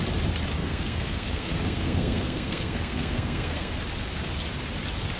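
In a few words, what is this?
rain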